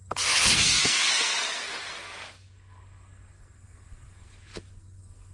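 Estes D12-3 black-powder model rocket motor igniting and burning with a loud rushing hiss that lasts about two seconds, then fades as the rocket climbs away. Near the end comes one faint sharp pop: the ejection charge firing to deploy the parachute.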